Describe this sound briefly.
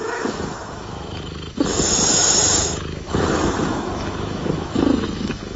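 Domestic tabby-and-white cat purring close up as it is stroked on the head.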